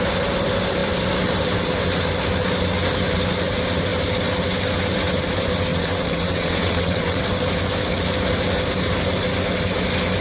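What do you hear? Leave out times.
Gleaner R75 combine's diesel engine running at a steady speed, with a steady whine over the engine note, while the unloading auger turns.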